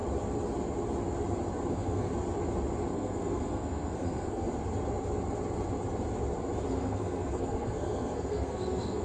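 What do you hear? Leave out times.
JR East 189 series electric train standing at a platform, its onboard equipment giving a steady low hum with a few held tones.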